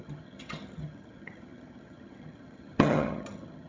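A few soft taps, then one sharp knock about three seconds in as a metal biscuit cutter is pressed down through the biscuit dough onto the board.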